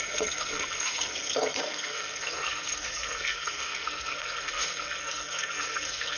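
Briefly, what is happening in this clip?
Aquarium water bubbling and splashing steadily, with a few short clicks.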